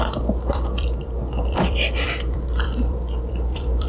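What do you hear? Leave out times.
Close-miked chewing of cheese pizza: quiet wet mouth clicks and small crunches of the crust over a low steady hum.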